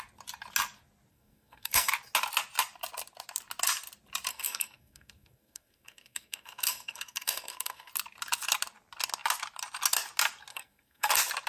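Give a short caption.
Irregular clicks, taps and rattles of a die-cast toy ambulance being handled in the hands, its small door opened and shut.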